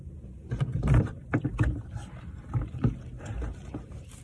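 A few soft knocks, thumps and creaks of someone moving about and handling things inside a car cabin, the loudest about a second in.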